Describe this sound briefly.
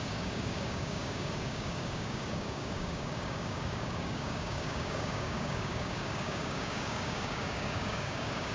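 Ocean surf breaking on a beach: a steady rush of waves.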